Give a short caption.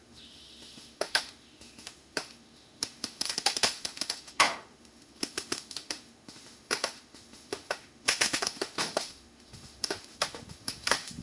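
Paintball markers firing: scattered pops and short volleys.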